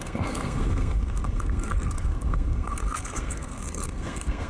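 Handling noise as a freshly caught pike is measured: rustling and scattered small clicks and knocks, the sharpest about three seconds in, over a low rumble.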